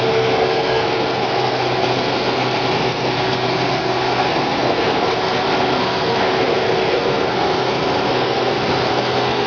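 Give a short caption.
Motor-driven plastic cutting machine running, a white plastic strip fed through it and chopped into flakes blown out of its chute. Its motor gives a steady hum and whir over a dense rushing noise that does not change.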